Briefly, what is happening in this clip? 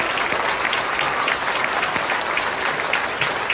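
Audience applauding.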